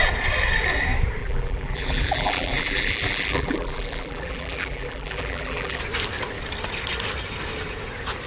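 A spinning reel is handled with a few mechanical clicks, then a heavy rod is cast: a swish and a hiss of line running off the spool for about a second and a half, starting about one and a half seconds in. After that only faint background with an odd small click.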